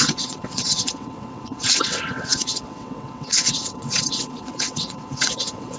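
Topps High Tek trading cards, which are printed on clear plastic, slid one over another as they are flipped through by hand: a run of short, soft swishes, the sharpest about one and a half and three and a half seconds in. A faint steady hum runs underneath.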